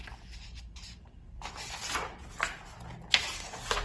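Album photobook pages and paper inserts being handled and turned: a few short paper rustles and light taps, the sharpest a little after three seconds in.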